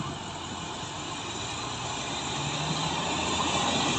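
Heavy diesel trucks running, growing steadily louder over the last few seconds as a second truck comes up the climb. A short burst of air hiss sounds right at the start.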